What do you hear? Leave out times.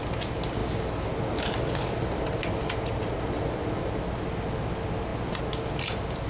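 A sheet of printer paper being handled on a desk: scattered soft rustles and light ticks over a steady background hum.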